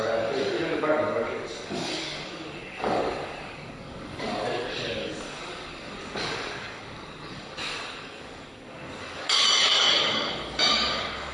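Gym room sound: low voices, knocks and clinks, with two sudden louder noises near the end, each fading over about a second.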